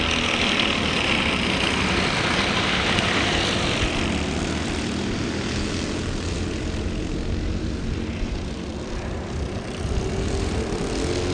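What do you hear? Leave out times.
A pack of Honda cadet racing karts with small four-stroke engines running flat out around the circuit, a steady buzzing drone.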